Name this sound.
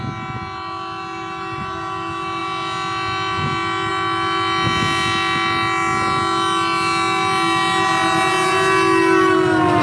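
train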